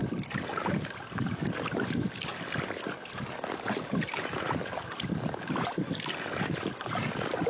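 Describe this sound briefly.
Wooden paddle strokes in calm lake water from a skin-on-frame kayak: the blades dip and pull on alternate sides with small splashes and drips, over a steady wash of water along the hull.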